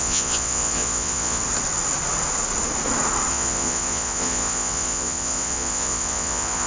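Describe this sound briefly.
Insects droning steadily at a high pitch.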